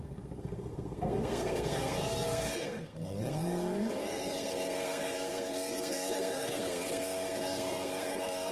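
Garden pulling tractor engine running at low revs, then revving up a little over a second in. After a short drop near three seconds it climbs again and holds high revs steadily under the load of the pulling sled.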